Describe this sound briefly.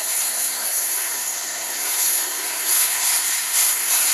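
Angle grinder with a cutting disc cutting through steel exhaust metal: a continuous harsh grinding hiss over the motor's whine, which wavers up and down in pitch as the disc loads and eases.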